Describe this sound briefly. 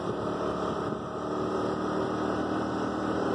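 A TVS Jupiter scooter's engine running steadily as it is ridden along at cruising speed.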